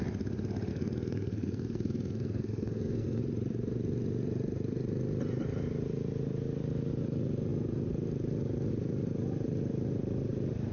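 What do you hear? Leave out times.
Honda Forza 300 scooter running at cruising speed among a group of motorcycles, heard through a steady low rumble of wind on the action camera's microphone.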